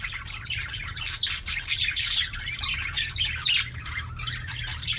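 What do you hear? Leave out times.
A flock of budgerigars chattering and warbling without pause.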